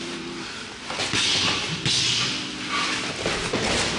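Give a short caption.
MMA sparring blows landing: a series of sharp thuds and slaps of gloved punches and kicks.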